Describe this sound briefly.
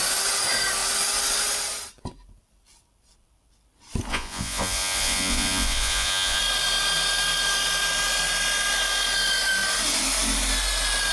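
Electric hand drill mounted in a homemade drill-press stand, running and boring holes into a plywood board; its motor whine dips and recovers in pitch as the bit bites.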